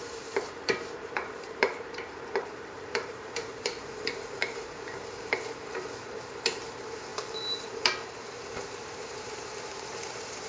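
Diced vegetables sautéing in oil in a frying pan, a soft steady sizzle, while a wooden spoon stirs them, clicking and scraping against the pan. The spoon clicks stop about eight seconds in, leaving the sizzle alone.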